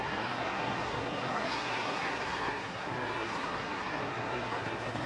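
Steady road traffic noise from passing vehicles, with a low engine throb growing louder near the end.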